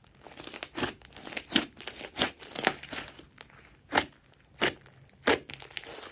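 Thick slime with floam beads mixed in, squeezed and stretched by hand: a run of crackling with sharp pops as trapped air pockets burst. It starts about half a second in, and the loudest snaps come every half second to a second.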